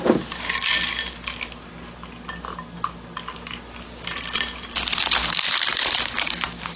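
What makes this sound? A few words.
plastic wrapper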